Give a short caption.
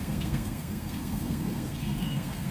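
Steady background noise, mostly a low rumble, with scattered light ticks and taps through it.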